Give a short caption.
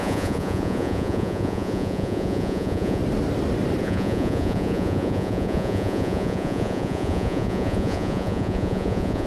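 Sea waves washing steadily onto a rocky shore, with wind rumbling on the microphone.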